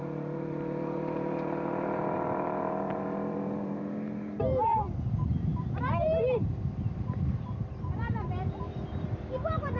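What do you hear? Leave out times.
Subaru RX Turbo rally car's turbocharged flat-four engine at speed on a gravel stage.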